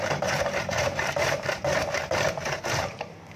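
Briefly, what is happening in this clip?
Peeled fresh pineapple being rubbed up and down the coarse holes of a metal box grater, a quick run of rasping, wet scraping strokes.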